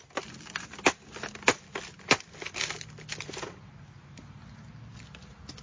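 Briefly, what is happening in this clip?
Ariat Rambler cowboy boots stomping again and again on a small Sylvania LCD TV.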